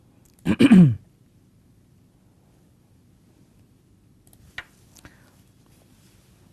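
A man clears his throat loudly about half a second in: a short, two-part rasp falling in pitch. About four seconds later come two faint computer-mouse clicks.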